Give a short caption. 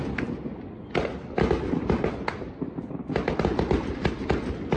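Aerial fireworks going off: a fast, irregular string of sharp bangs and crackles.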